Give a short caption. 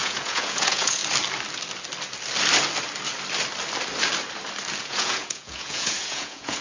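Brown kraft paper wrapping of a large parcel crinkling and tearing as it is pulled open by hand, with plastic wrap rustling inside: a dense, irregular run of crackles.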